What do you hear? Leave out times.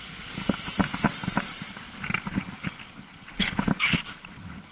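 E-bike riding along a town street.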